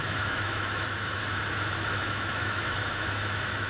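Cockpit drone of a PAC Cresco agricultural turboprop in level flight: a steady low hum from the engine and propeller with the hiss of airflow over it, unchanging throughout.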